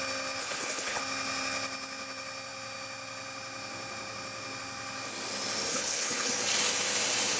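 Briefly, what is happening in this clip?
A milling machine's 12 mm end mill cutting a slot to full depth in a metal block, with a steady whine from the motor and gearing.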